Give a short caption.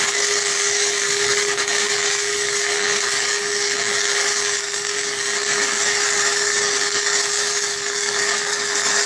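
Miller 211 MIG welder running beads that join the steel truss to the 14-bolt axle housing: the steady hiss of the welding arc.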